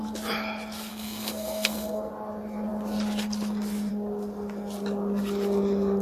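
Airplane passing overhead: a steady low drone with a few higher tones above it, growing louder toward the end. Light clicks and rustles of paper and twine being handled.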